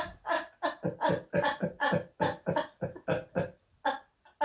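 A man and a woman laughing helplessly: a fast run of short, breathy bursts of laughter, about three or four a second, that slows and spaces out near the end.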